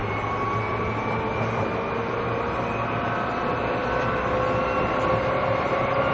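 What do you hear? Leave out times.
Seibu New 2000 series electric train running and gathering speed, heard on board. Its traction-motor whine, the chopper sound, rises slowly and steadily in pitch as several tones together, over the steady rumble of the wheels on the rails.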